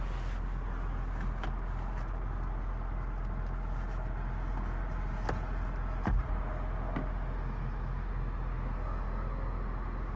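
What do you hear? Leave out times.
2022 Audi SQ5 Sportback's turbocharged V6 engine running steadily.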